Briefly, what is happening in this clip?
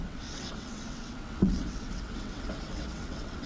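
Marker pen writing on a whiteboard: scratchy, squeaky strokes as letters are drawn, with several short dull knocks of the marker and hand against the board. A faint steady high hum runs underneath.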